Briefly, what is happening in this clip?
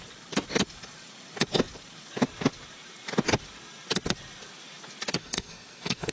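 Small hammer tapping a center punch against the hood of a Jeep Wrangler JK to mark the hole locations for drilling.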